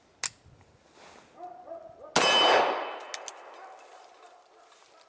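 A single 9mm shot from a CZ P-01 pistol about two and a half seconds in, its report dying away over a few seconds with a faint ring. It is preceded about half a second in by one sharp metallic click from the pistol.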